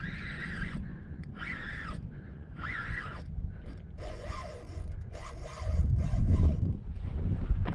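Penn Battle II 2500 spinning reel ratcheting in short repeated bursts while a big snook is fought on light tackle. A louder low rumble comes in about two-thirds of the way through.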